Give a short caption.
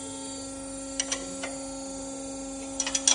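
Steady electrical hum of machine-shop equipment, with a few sharp metallic clicks and taps from the clamps and tools on the milling-machine table.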